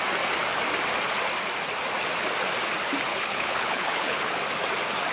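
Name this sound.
stream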